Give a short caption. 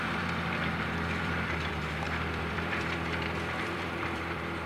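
John Deere 6150R tractor's six-cylinder diesel engine running steadily under load as it pulls a five-furrow semi-mounted plough through the soil.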